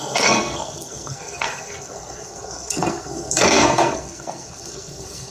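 Two blocks of Maggi instant noodles dropped one after the other into boiling water in a metal kadhai: two short splashing bursts about three seconds apart, with a couple of faint knocks between.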